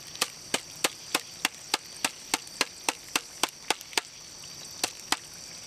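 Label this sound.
cheese grater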